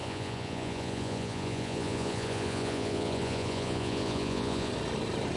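A motor vehicle's engine running steadily under an even rushing noise.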